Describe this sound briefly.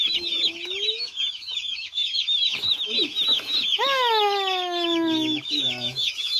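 A boxful of broiler chicks peeping continuously, many rapid high-pitched chirps overlapping.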